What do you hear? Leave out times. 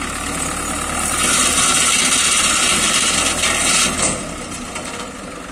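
Türk Fiat 70-56 tractor's diesel engine running steadily as it pulls a rear disc mower through dry grass.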